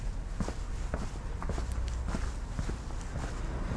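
Footsteps of a person walking at a steady pace on a paved lane, about two steps a second, over a steady low rumble.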